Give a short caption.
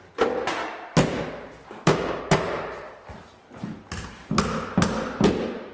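Hammer driving the nails of a carpet tack strip into the floor: about a dozen sharp strikes at uneven intervals, each with a short ringing decay.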